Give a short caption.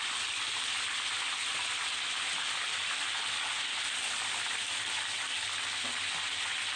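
Marinated tempeh slices deep-frying in hot oil in a wok.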